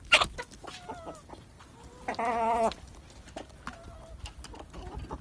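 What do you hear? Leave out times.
Chickens feeding: soft short clucks over many sharp taps of beaks pecking.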